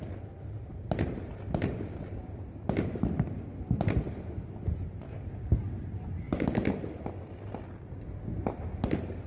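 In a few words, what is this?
fireworks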